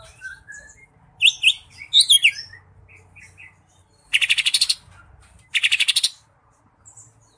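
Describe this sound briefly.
Caged cucak ijo mini, a small green leafbird, singing.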